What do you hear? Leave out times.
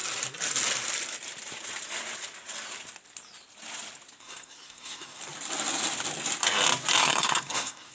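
Plastic sheeting rustling and crinkling as hands scoop and gather freshly ground wet corn around a stone hand mill.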